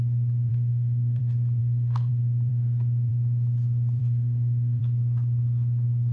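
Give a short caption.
A steady low hum throughout, with faint light rustles and clicks of card stock and ribbon being handled.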